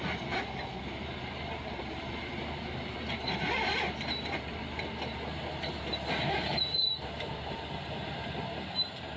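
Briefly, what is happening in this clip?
Shantui crawler bulldozer's diesel engine running under load while its steel tracks clatter as it pushes sand.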